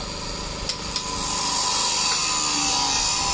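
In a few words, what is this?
power tool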